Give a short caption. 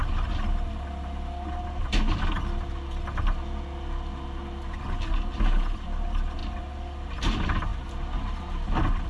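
Compact excavator's diesel engine running steadily under load, heard from inside the cab, with a hydraulic whine that rises and falls as the boom and bucket work.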